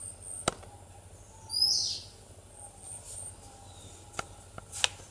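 Oriental magpie-robin singing: a loud clear whistle sliding downward about one and a half seconds in, with runs of thin, very high repeated notes before and after it. A few sharp clicks sound through it, over a low steady hum.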